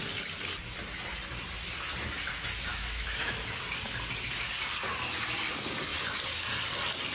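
Marinated meat frying in hot oil in a pan: a steady sizzle.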